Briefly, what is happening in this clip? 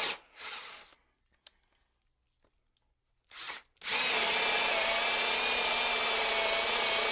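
Cordless Milwaukee drill turning a 2-1/8-inch Milwaukee Hole Dozer hole saw as it cuts into wood.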